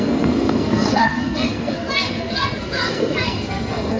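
Children's high voices calling out, with a wordless, gliding run of sounds in the middle, over the steady murmur and rumble of a large, busy hall.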